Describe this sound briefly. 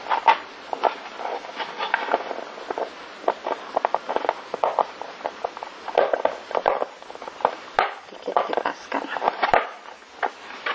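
Hard plastic clicking, tapping and rubbing as a small plastic spoon is handled and pushed into the slot on a plastic food-container lid.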